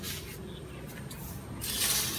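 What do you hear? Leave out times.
Rustling and rubbing of a handheld phone camera being moved about.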